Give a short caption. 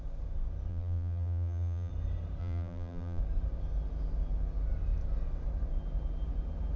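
Steady low rumble with a faint hum above it, and no clear distinct events.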